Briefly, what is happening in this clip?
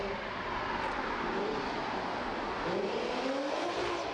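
Manhart-tuned Toyota Supra MK5's turbocharged 3.0-litre inline-six running steadily at about 280 km/h, heard inside the cabin under heavy wind and road noise. After a sudden cut the car is heard from the roadside, its engine revs rising and falling again and again as it approaches.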